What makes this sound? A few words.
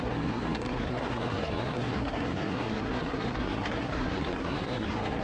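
ATV engine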